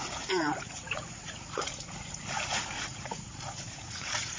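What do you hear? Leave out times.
Shallow stream water splashing and sloshing in irregular bursts as a plastic sheet is pulled and shaken through it by hand.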